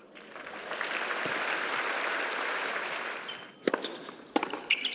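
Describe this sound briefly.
Tennis ball struck back and forth by racquets in a rally on a hard court.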